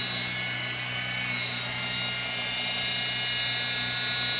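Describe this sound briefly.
Rotary polisher with a double-sided wool pad running at about 2,000 RPM, compounding oxidised gel coat on a boat hull.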